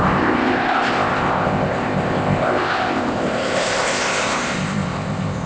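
Lamborghini Gallardo V10 engine running at close range, its pitch wavering slightly up and down.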